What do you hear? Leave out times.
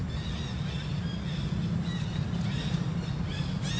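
Birds chirping.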